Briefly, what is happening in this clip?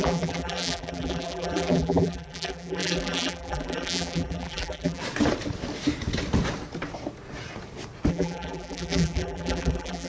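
Cardboard sheets and a foam packing block being shifted, stacked and lifted: irregular rustling and scraping with dull knocks.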